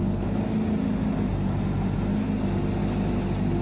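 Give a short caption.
Diesel engine of a barge-mounted Kato HD450 long-reach excavator running steadily under load as it works the boom and bucket.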